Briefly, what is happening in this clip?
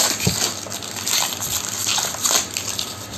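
Packaging of a camera box being opened and handled.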